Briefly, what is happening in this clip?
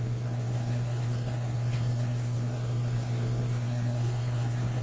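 A steady low hum over an even hiss, unchanging in level, with a couple of faint ticks.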